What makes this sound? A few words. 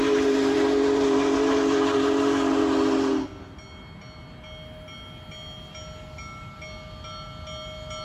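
steam locomotive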